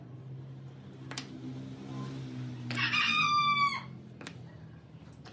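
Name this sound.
rooster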